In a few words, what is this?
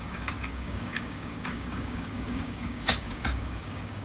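model train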